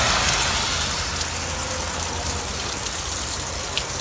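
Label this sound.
rain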